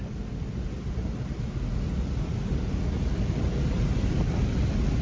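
Inside a car moving fast on a highway: a deep, steady rumble of engine, tyres and wind that grows louder as the car speeds up.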